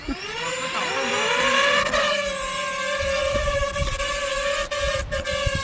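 DJI FPV drone's motors and propellers spinning up for takeoff: a whine that rises in pitch over the first two seconds as it lifts off, then holds steady as it hovers. Gusts of wind noise on the microphone sit beneath it.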